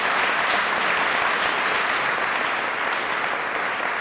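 Audience applauding, loud and sustained, beginning to ease off near the end.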